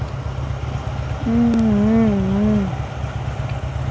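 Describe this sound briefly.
A woman hums an appreciative closed-mouth "mmm" while chewing a lettuce wrap.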